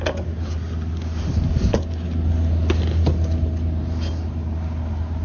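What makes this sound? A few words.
socket wrench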